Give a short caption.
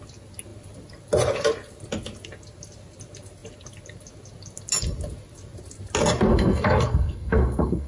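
Steel ladle scraping and clinking against a cooking pan and bowl while thick mutton curry is spooned out and drops wetly into the bowl, in several separate bouts with quiet stretches between.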